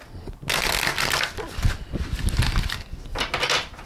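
An oracle card deck, the Crystal Mandala deck, being shuffled by hand in several quick bursts of card-on-card rustling, the longest and loudest about a second in.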